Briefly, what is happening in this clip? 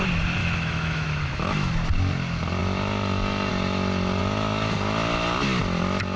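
Yamaha dirt bike's engine heard from a helmet-mounted camera while riding a rough trail: its pitch climbs and drops again and again as the throttle is opened and shut and gears change.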